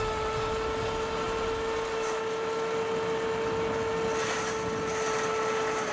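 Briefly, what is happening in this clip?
Tractor-drawn pumpkin harvester and its tractor running steadily in the field.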